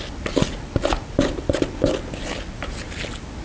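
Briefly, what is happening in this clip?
A spatula scraping cake batter out of a mixing bowl into cake pans, with irregular sharp knocks of the spatula against the bowl and softer scrapes in between.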